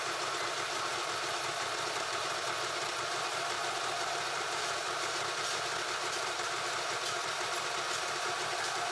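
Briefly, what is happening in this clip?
Manual metal lathe running steadily, a tool bit cutting the spinning metal workpiece.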